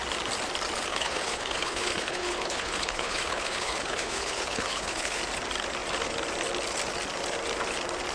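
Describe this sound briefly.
The small electric drive motor and 3D-printed gears of an RC snowmobile whirring faintly as it crawls slowly over snow, with a thin whine that comes and goes over a steady hiss.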